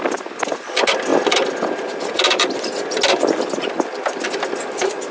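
Scattered light metallic clinks and knocks from tools and a steel tool chest being handled, with short rattles about two and three seconds in.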